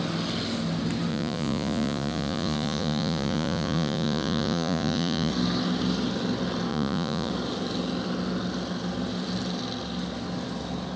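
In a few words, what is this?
speedboat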